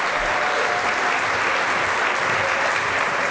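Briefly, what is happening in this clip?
Crowd of wedding guests clapping and cheering.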